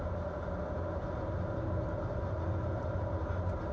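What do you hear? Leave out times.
A fishing vessel's engines and machinery droning steadily, a constant hum with several held tones in it. A few faint ticks come through now and then.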